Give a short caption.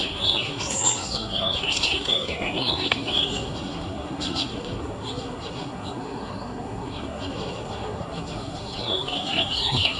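Distant jet engine rumble from a climbing Boeing 777-300ER's GE90 engines, fading steadily as the airliner moves away.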